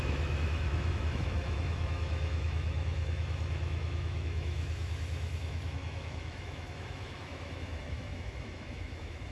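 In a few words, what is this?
diesel locomotive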